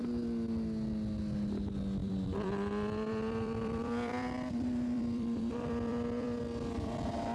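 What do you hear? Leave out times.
2013 Kawasaki Ninja ZX-6R 636's inline-four engine through an M4 aftermarket exhaust, under way at a steady clip, its note rising and falling with the throttle.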